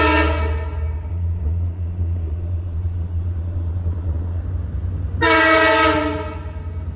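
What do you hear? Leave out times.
A train horn sounds four blasts, long, long, short, long: the standard warning for a grade crossing.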